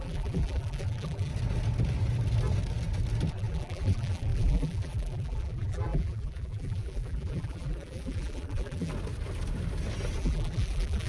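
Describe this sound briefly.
Inside the cabin of a car driving on a wet road in rain: a steady low rumble of engine and tyres, with rain on the body and windscreen.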